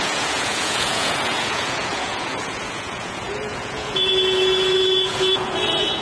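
Steady hiss of rain and traffic on a wet road. About four seconds in, a vehicle horn honks: one long blast of about a second, then two short honks.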